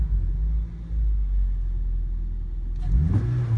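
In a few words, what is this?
car engine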